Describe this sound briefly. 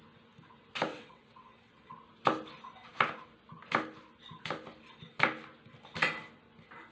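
Kitchen knife chopping an apple on a wooden cutting board.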